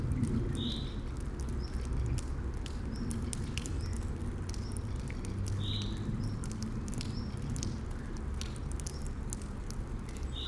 Muzej norosti, Museum des Wahnsinns, courtyard, Trate, Slovenia - rain, frontside